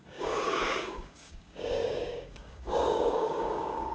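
A person blowing out three long, heavy breaths, each lasting about a second, with the last one the longest.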